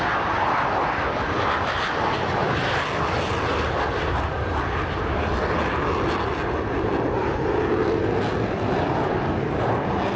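Jet engines of the Blue Angels' four-ship Diamond formation of F/A-18 Hornets, heard as a loud, steady rushing noise as the formation flies a loop.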